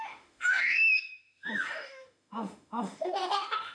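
A six-month-old baby laughing: a loud, high squeal about a second in, then a run of quick, short giggles toward the end.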